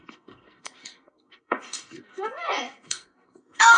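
A girl's brief vocal sounds: a short sung or hummed exclamation that rises and falls in pitch about halfway through, and a loud exclamation starting just before the end, with a few faint clicks in between.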